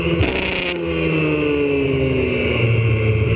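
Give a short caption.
YCF 125cc four-stroke pit bike engine at racing pace, heard onboard.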